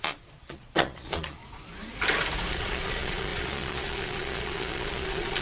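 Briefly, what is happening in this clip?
A few clicks and knocks.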